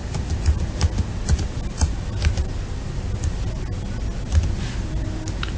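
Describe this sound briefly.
Typing on a computer keyboard: irregular key clicks, sometimes in quick runs and sometimes spaced out, over a low steady hum.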